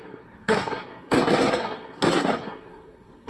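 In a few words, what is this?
dog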